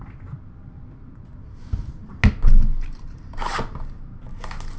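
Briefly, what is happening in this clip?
Plastic wrapping of a 2020-21 Upper Deck SP Authentic hockey card box being torn and crumpled as the box is opened and its packs handled.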